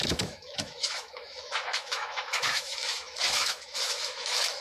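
A stack of paper sheets rustling and flapping as it is handled and leafed through, in a run of irregular swishes, the loudest about a quarter second in.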